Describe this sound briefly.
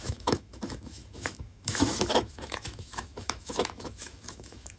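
A square of origami paper being folded and creased by hand.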